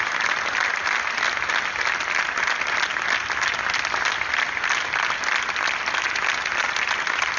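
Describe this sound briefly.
A large theatre audience applauding: dense, sustained clapping from many hands that holds steady throughout.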